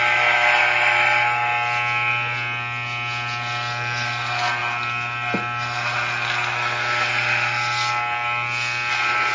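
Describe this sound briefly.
Electric hair clippers buzzing steadily as they run through short hair.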